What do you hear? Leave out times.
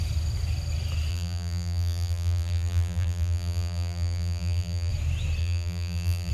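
Outdoor forest ambience with a steady low rumble.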